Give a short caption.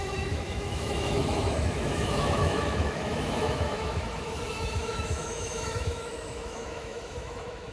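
E217-series electric multiple unit running past close by and pulling away. Wheels rumble on the rail under a steady whine.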